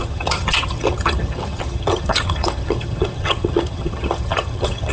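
Close-up eating sounds: biting and chewing into a large piece of bone-in spicy braised pork rib held in the hands, a string of short, irregular sticky clicks.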